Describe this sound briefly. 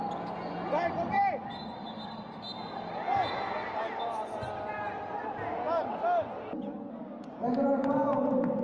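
Basketball game sounds in a large gym: sneakers squeaking in short chirps on the hardwood court and a ball bouncing, over crowd noise.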